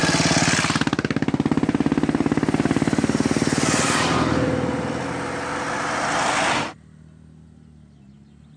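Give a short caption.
Norton motorcycles riding past one after another, their engines loud as they pull up the road.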